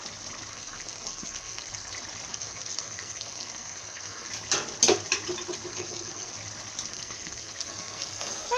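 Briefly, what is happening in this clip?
Thick palm-oil soup sizzling and bubbling in a pot on a gas stove as it is stirred with a wooden spoon.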